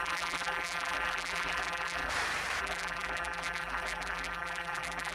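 Large audience applauding, the clapping slowly thinning and fading out near the end.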